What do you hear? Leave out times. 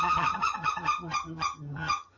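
RedBone goose call blown in the clear-air style: rapid strings of goose clucks, the machine-gun cluck run together with yodels.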